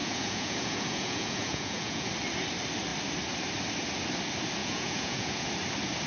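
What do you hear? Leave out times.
Waterfall: a wide curtain of water falling over a ledge into a pool, a loud, steady, even rush.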